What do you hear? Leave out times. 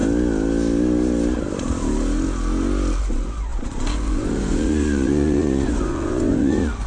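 Enduro dirt bike engine revving hard in two long bursts, the pitch rising and falling as the throttle is worked on a steep climb.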